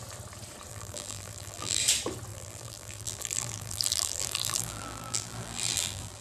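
Pork blood being poured slowly into a pot of simmering pork broth and stirred in with a wooden spatula: liquid splashing and sloshing in the steel pot, with louder swishes about one and a half, three and a half and five and a half seconds in, over a steady low hum.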